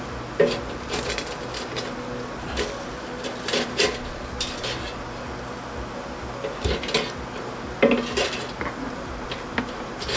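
Plastic spatula scraping and tapping against a nonstick air fryer basket as fish pieces are turned over: irregular clicks and knocks over a steady low hum.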